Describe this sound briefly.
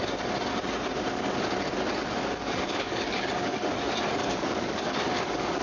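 Steady running noise of a ferry under way: a broad, even rushing din from engines and water with a constant hum through it.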